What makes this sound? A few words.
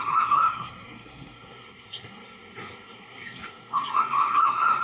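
animal call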